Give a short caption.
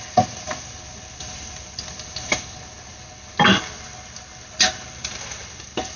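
A slotted kitchen spatula and tongs knocking and scraping against a nonstick frying pan while fried Spam slices are lifted out of the oil. There are a few scattered light clicks.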